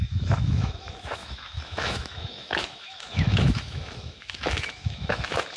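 Footsteps crunching on stony, gravelly ground as people walk along a rocky path, with two spells of low rumble about half a second in and around three and a half seconds in.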